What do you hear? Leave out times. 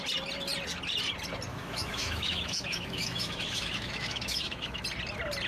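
A flock of caged budgerigars chattering, a dense, continuous warble of many short high chirps and squawks overlapping.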